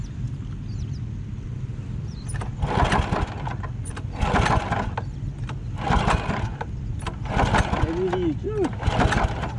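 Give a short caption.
The small single-cylinder air-cooled engine of a walk-behind paddy tiller runs low and steady.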